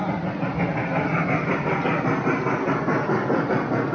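G-scale MTH Big Boy model steam locomotive running past with its train, wheels rolling on the track: a steady rushing sound that pulses several times a second.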